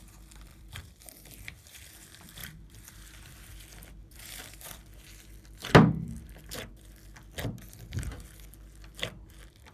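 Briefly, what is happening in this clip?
Glossy slime being kneaded and squished by hand, giving a run of irregular sticky clicks and pops.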